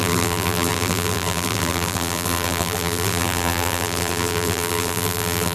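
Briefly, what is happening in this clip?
Kubota M5700 tractor's diesel engine running steadily under load as the tractor drives up a steep driveway.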